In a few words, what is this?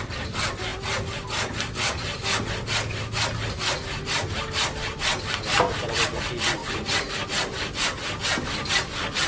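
hand saw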